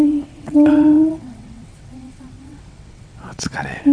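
A woman's soft, close-up 'mm' hums from a Japanese ASMR sleep-call recording: about five short hums at a steady pitch, the later ones fainter and one dipping lower, then a breathy, whispery sound near the end.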